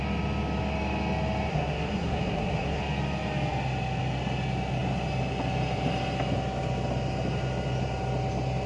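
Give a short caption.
Hitachi hydraulic excavator's diesel engine running steadily while the boom and bucket move, a low drone with a higher whine held over it.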